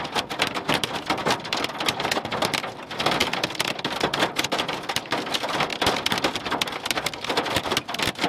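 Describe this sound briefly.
Large hail pelting a vehicle's roof and windshield: a dense clatter of hailstone impacts.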